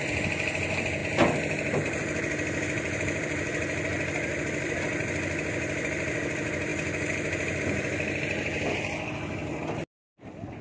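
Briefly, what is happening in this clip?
A motor running steadily, with a few short clicks.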